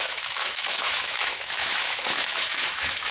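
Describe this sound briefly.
Small plastic bags of diamond-painting drills crinkling as they are handled, an irregular run of crackles.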